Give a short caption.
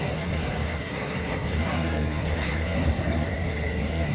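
Freight train hopper wagons rolling past on a curve: a steady low rumble of wheels on rail with a thin, steady squeal from the wheels.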